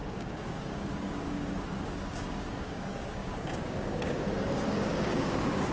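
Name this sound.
traffic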